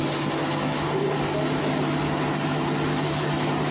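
Steady low hum with a faint even hiss and a few faint, brief scratchy sounds.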